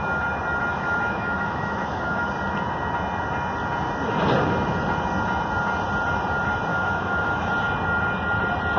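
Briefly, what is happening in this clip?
Railroad crossing warning bell ringing as one steady high tone over the low rumble of a slow freight train approaching the crossing.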